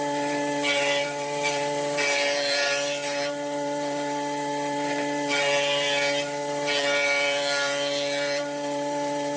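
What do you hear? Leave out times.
Jointer running with a steady motor hum while its cutterhead shaves a rough firewood branch pushed across the bed.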